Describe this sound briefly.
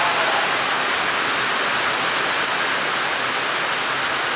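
Heavy rain pouring down on the sheet-metal roof of an indoor riding arena, heard from inside as a steady, even hum.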